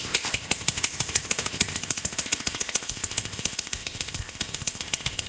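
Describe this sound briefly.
Single-cylinder four-stroke Briggs & Stratton engine with a see-through glass head running on 151-proof rum fed into its carburetor.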